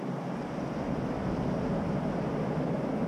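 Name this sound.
wind and water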